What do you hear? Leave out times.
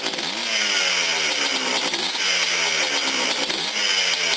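Freshly rebuilt Yamaha Blaster ATV's air-cooled single-cylinder two-stroke engine warming up on its first break-in heat cycle.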